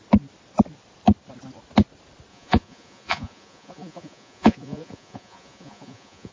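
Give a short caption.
A run of sharp, hard strikes from a long-handled tool hitting the freshly cut jarrah round.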